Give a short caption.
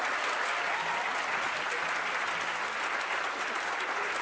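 Large seated audience applauding steadily, many hands clapping at once.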